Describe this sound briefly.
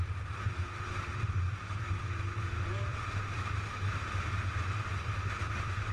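McLaren 570GT cruising at steady highway speed: a constant low drone of engine and tyre-on-road noise with wind, holding even throughout.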